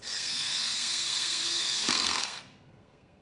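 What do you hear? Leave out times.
Cordless drill-driver driving the deck-plate screws home on an electric scooter.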